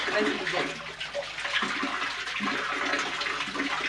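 Spring water running steadily from a small spout in a rock grotto and splashing below.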